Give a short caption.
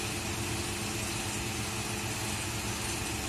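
A steady mechanical hum with a constant hiss, unchanging throughout.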